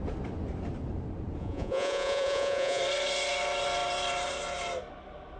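A train rumbles along with a low clatter. About one and a half seconds in, a loud train whistle sounds as a steady chord of several tones for about three seconds, then cuts off sharply, leaving a quieter rumble.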